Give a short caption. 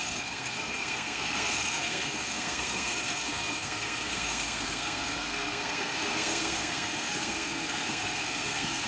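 Large vertical band saw running and ripping through a mahogany log: a steady noise of blade and cut wood with a thin high tone held throughout.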